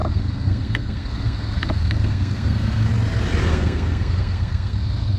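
A steady low rumble under a few light clicks from hands working at the handlebar controls and cables; the clicks fall in the first two seconds.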